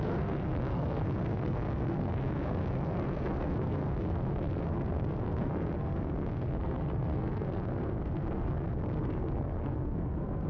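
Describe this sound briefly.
Space Shuttle Atlantis's solid rocket boosters and three main engines in ascent.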